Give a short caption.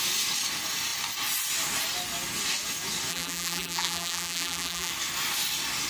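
Stick-welding arc on a steel loader bucket, a steady hiss with a few brief dips.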